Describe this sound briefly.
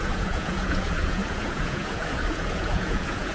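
Shallow mountain stream running over rocks: a steady rush of water.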